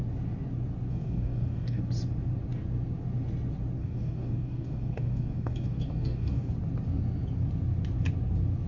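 A steady low hum with a few light, scattered clicks and taps as a clear acrylic stamp block and paper are handled on a craft mat.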